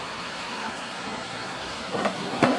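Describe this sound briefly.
Asian elephants feeding on bananas and pieces of banana plant: irregular crunches, knocks and rustles as their trunks scoop up the food and they chew, over a steady hiss.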